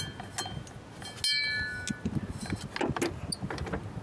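Steel bolts clinking and knocking as they are handled and pushed into the driveshaft's drive coupling by hand. There is a sharp metallic clink with a short ring about one and a half seconds in, and a few knocks around three seconds.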